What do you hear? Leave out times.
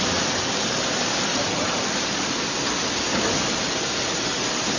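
Water jets spraying from the nozzle bars of a pineapple washing machine onto the pineapples on its rollers: a steady hiss of spray and splashing water.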